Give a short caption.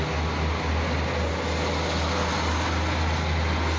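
Dōnan Isaribi Railway KiHa 40 diesel railcar train pulling out of the station.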